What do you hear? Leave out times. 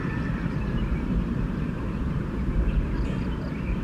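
Outdoor ambience: scattered short bird chirps over a steady low background rumble.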